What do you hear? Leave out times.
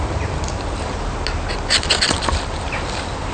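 Steel knife blade (Glock FM 78 field knife) scraped down a ferrocerium rod in about a dozen short, rasping strokes, some in quick clusters, to strike sparks.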